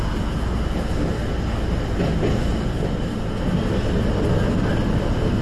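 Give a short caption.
Inside a KiHa E120 diesel railcar on the move: steady engine and rail rumble.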